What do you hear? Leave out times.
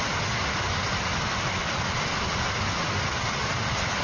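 River water rushing steadily over a shallow rapid, an even, unbroken rush of noise.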